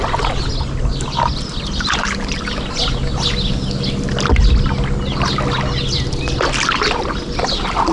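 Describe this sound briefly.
Paddle strokes splashing and dripping water beside a stand-up paddle board, with birds chirping.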